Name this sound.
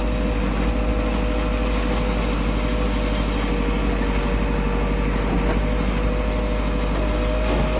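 backhoe loader engine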